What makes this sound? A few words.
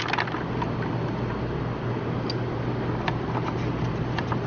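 ratchet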